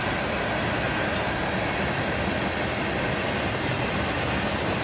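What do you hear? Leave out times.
Railroad cars of a freight train rolling past: a steady, loud rumble of steel wheels on rail, with a faint high wheel squeal and occasional clicks.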